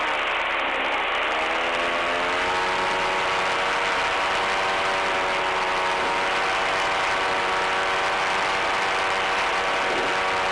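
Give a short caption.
Two-stroke engine of a Buccaneer II amphibious ultralight, picked up loud through the radio headset microphone on the landing approach. It runs steadily.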